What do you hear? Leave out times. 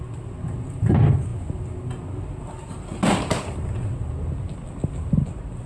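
Scattered knocks and thumps of a wooden cabinet door being moved and climbed on by a small monkey.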